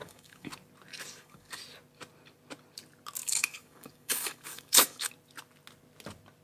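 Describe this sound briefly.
Close-miked eating of a blue-crab papaya salad meal with raw vegetables: crunchy bites and wet chewing in irregular bursts.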